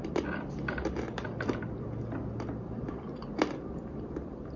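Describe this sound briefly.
Mouth chewing starch, with scattered soft crunches and clicks.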